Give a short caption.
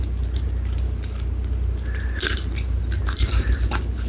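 Beagle puppy eating dry kibble from a stainless steel bowl: faint crunching in short clusters with pauses between.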